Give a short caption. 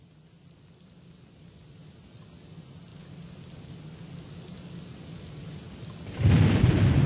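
Rain falling, fading in slowly from silence and growing steadily louder.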